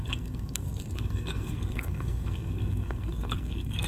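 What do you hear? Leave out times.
A person chewing a mouthful of crab fried rice with the mouth closed, heard close up as many small wet mouth clicks and smacks over a low steady hum.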